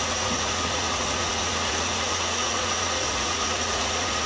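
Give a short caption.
Electric power tool running in a workshop.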